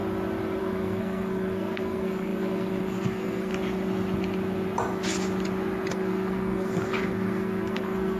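A steady low hum with a few light clicks and taps; one sharper click about halfway through.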